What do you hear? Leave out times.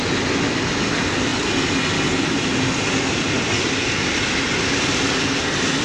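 Freight train of loaded container wagons rolling steadily past, with the wheels clicking irregularly over the rail joints and a thin metallic squeal from the wheels running through.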